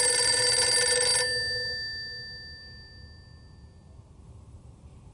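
Rotary-dial telephone's bell ringing: one long ring that stops about one and a half seconds in, after which the bell tones fade away over the next couple of seconds.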